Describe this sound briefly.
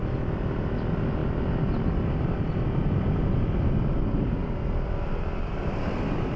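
A moving vehicle's engine running along with steady wind and road noise.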